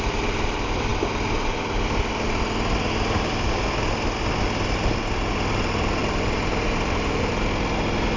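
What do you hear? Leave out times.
KTM 1290 Super Adventure S V-twin engine running steadily under light load in fourth gear at about 50 km/h, heard from the rider's seat along with the rush of riding.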